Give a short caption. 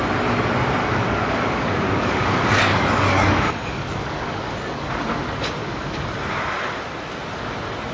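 Airport ramp noise: a steady rumble of ground vehicles and equipment.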